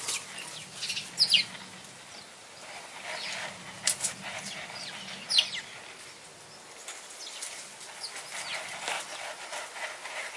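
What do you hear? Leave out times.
Small birds chirping now and then in short, high, falling calls.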